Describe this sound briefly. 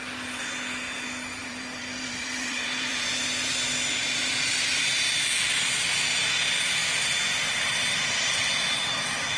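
Cessna Citation Ultra business jet taxiing closer, its twin Pratt & Whitney Canada JT15D turbofans whining at taxi power and growing steadily louder as it approaches.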